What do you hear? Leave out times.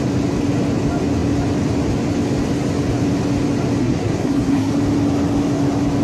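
A heavy engine running steadily.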